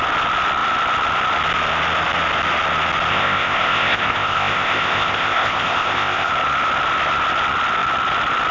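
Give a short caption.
Motorcycle engine running on a trail climb, recorded very loud and close to overloading, with a steady high drone throughout.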